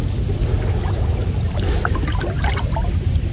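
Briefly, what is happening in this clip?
Water sloshing and splashing around a person wading waist-deep while paying out a gill net, with scattered small splashes and drips over a steady low rumble.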